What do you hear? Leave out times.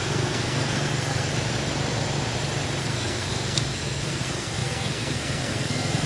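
Steady low engine hum of motorbike traffic, with a few faint clicks.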